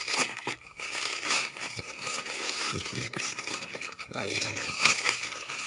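Plastic courier mailer bag crinkling and rustling as it is handled and pulled open by hand, in a continuous run of short crackles.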